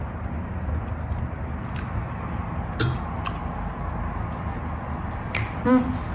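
A woman humming a bouncy tune through closed lips, short 'mm' notes about two a second, starting about five and a half seconds in; before that only faint room tone and a soft click or two.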